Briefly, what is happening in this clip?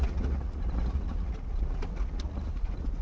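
A car driving over a rough stony dirt track, heard from inside the cabin: a heavy low rumble of tyres and body over the rocks, with scattered small clicks and rattles.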